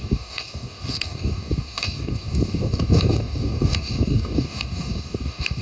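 Knife slicing a small red onion on a wooden cutting board: a sharp tap of the blade on the board with each slice, roughly one a second, over a low rumbling background.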